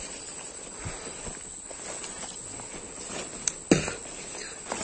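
Footsteps through leafy forest undergrowth, with a couple of sharp snaps about four seconds in, over a steady high-pitched insect drone.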